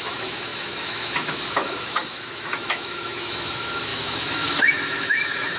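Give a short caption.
Workshop tools and machinery at work: a steady mechanical hum, a short grinding or drilling stretch.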